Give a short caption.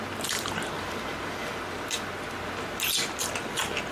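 A person biting and chewing sauce-coated fried chicken, with irregular sharp crunches and mouth clicks.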